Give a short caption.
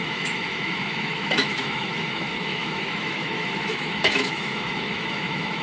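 Dishes and utensils clinking and knocking now and then as they are handled on a kitchen counter, a dozen or so separate knocks spread through, over a steady background hum.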